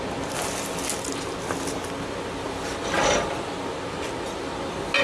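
Steady background hiss with light handling sounds. Near the end comes a quick run of sharp metallic clanks as a cast-iron pulley is set down on the cement mixer's sheet-steel motor-mount plate.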